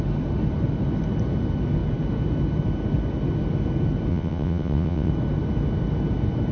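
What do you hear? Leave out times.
Steady jet cabin noise inside a Boeing 737-700 on descent: a deep, unchanging rumble of airflow and the CFM56-7B turbofan engines, with two faint steady high tones running through it.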